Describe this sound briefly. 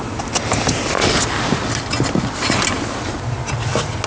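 Wiring harness cables and plastic connectors being handled by hand: scattered light clicks, taps and rustles as the wires are looped and tucked into place, over a faint low hum.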